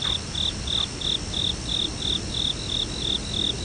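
A cricket chirping in a steady, even rhythm, about three short chirps a second, faint against a low background hiss.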